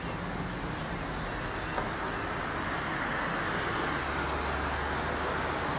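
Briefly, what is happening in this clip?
Diesel locomotive engine running as a train approaches slowly, its low engine note shifting a few times over a steady background noise that grows a little louder.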